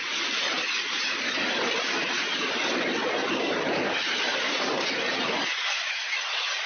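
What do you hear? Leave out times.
Freight train cars rolling past at speed, a steady rushing rumble with repeated sharp clicks from the wheels.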